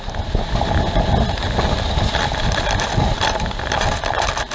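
Wind and heavy spray from Niagara Falls buffeting and pelting the microphone: a dense, gusting rush with deep rumbles and spattering water, a little louder from about half a second in.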